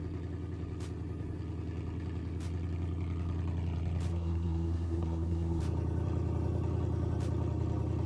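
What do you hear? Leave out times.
Ford Mustang GT's 5.0 V8, run through an H-pipe with no mufflers, cold-starting with a loud flare and settling into a steady, loud idle.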